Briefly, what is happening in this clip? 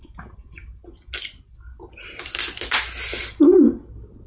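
Close-miked eating of a Magnum chocolate-coated ice cream bar.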